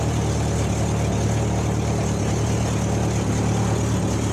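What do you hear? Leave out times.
Lycoming O-360 four-cylinder aircraft engine turning a propeller in a steady ground run, heard from the cockpit, running on a single magneto.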